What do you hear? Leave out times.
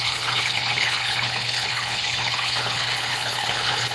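Chicken pieces frying in hot oil in a pan: a steady, busy sizzle and crackle, with a constant low hum underneath.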